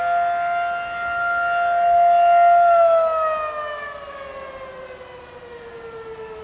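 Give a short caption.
Gamewell diaphone fire horn sounding its test.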